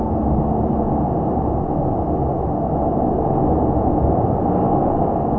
North Pier Light, South Haven, Michigan, USA - North Pier Light
Geophone recording from North Pier Light. Very windy. Waves crashing over pier.